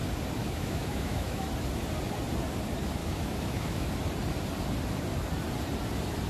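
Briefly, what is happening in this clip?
Rhine Falls' white water rushing: a loud, steady noise of falling water.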